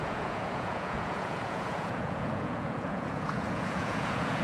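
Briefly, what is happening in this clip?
Ocean surf.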